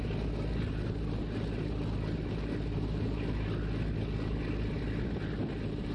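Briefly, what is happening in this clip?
A ferry's engines running steadily: a constant low hum under a broad rushing noise, with no change in pitch or level.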